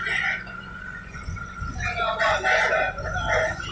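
Diesel engine of a JCB backhoe loader running steadily while it digs, with a rooster crowing over it in the second half, one long call that is the loudest sound.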